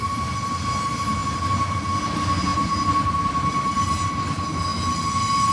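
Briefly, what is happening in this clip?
Double-stack container train's well cars rolling past with a steady low rumble.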